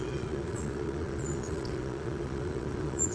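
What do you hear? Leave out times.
Ruby-throated hummingbirds giving brief, scattered high chips over a steady low background hum.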